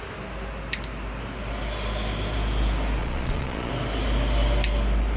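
Scissors snipping small pieces off metal taken from a dry-cell battery: three short, sharp snips, about a second, three and a half and five seconds in, over a steady low rumble.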